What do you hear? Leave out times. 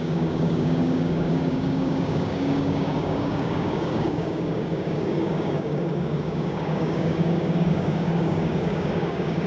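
Airbus A350's Rolls-Royce Trent XWB engines at takeoff power, a steady jet roar through the takeoff roll and lift-off, with insects chirping in a steady high tone behind.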